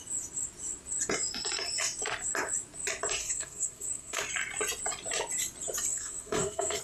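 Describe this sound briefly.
Dry cement balls crumbled and snapped by hand into cement powder: soft gritty crunching and trickling, broken by sharp cracks as lumps break.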